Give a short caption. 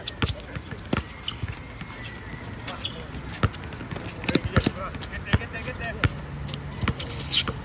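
Basketball being dribbled on an outdoor hard court, a run of irregularly spaced bounces, with players' voices in the background.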